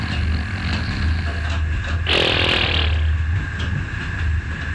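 A man snoring extremely loud in a train sleeper berth, with one harsh, rasping snore about two seconds in, over a steady low rumble.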